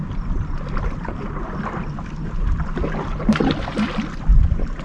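Small waves lapping at a rocky lakeshore, faint. About three seconds in, a small fish tossed back lands in the water with a brief splash.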